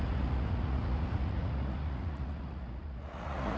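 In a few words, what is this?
traffic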